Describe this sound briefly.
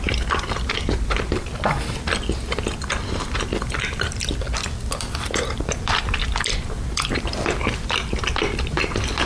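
Close-miked chewing of spicy tteokbokki rice cakes, made up of many small mouth clicks.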